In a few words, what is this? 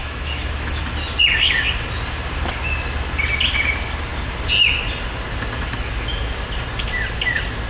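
brown thrasher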